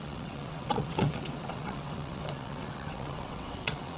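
A few light, sparse clicks and taps as screws and a plastic fishfinder mounting bracket are handled and set in place, over a faint steady low hum.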